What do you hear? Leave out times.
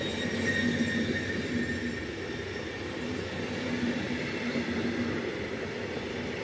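Siemens Vectron electric locomotive hauling a train of ÖBB Nightjet coaches through a station.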